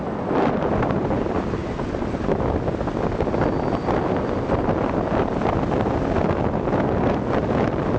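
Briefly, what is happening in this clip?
Wind buffeting the microphone of a rider moving on an electric scooter, a dense rushing noise with road noise underneath.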